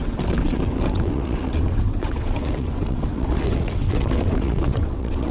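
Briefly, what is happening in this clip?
Wind buffeting the microphone of a camera on a Santa Cruz mountain bike descending a dirt trail at speed, over the rumble of knobby tyres on dirt, with scattered clicks and knocks as the bike rattles over bumps and roots.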